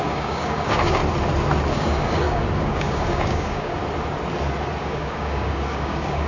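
Steady low rumble and wind noise inside a Von Roll skyride gondola cabin travelling along its cable, with a few light clicks and rattles between about a half and two and a half seconds in.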